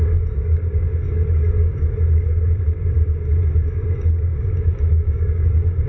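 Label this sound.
bicycle riding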